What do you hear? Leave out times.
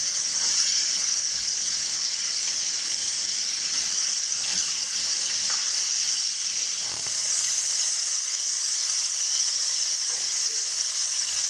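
Battered snowshoe hare pieces frying in hot oil in a cast-iron skillet: a steady, loud sizzle.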